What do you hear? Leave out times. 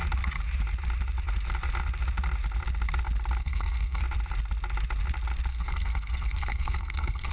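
Mango velomobile rolling along: a steady low rumble of wheels and wind through its shell, with frequent small rattles and clicks.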